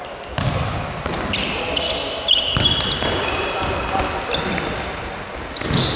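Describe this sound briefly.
Indoor futsal play in a large, echoing sports hall: the ball being kicked and bouncing off the hard floor in sharp knocks, shoes squeaking on the court, and players calling out to each other.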